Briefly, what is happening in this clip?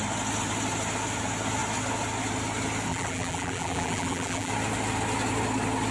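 Belt-driven wheat thresher running steadily, a constant low mechanical drone over the rushing noise of the machine threshing wheat.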